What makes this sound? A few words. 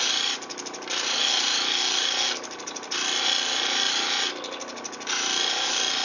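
lapidary wheel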